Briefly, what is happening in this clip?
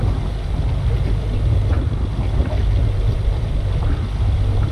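Steady wind buffeting the microphone on an open boat at sea: a constant low rumbling rush, with sea noise beneath it.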